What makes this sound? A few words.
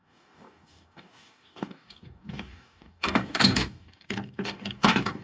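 chop saw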